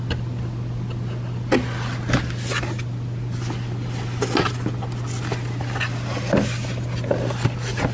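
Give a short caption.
Cardboard box being handled and unpacked by hand: scattered scrapes, rustles and knocks of the flaps and contents.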